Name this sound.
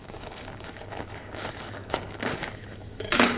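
packing paper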